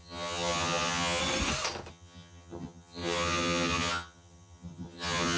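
Cordless drill boring pilot holes into an OSB subfloor patch: three separate runs of about a second each, the pitch rising as the motor spins up at the start of each run.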